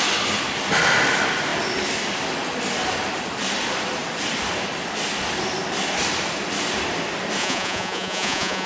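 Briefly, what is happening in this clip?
Several old stationary gas engines running at once, a steady clatter of many overlapping knocks and exhaust pops.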